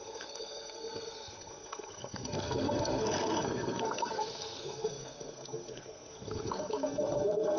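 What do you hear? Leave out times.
A scuba diver breathing through a regulator, recorded underwater.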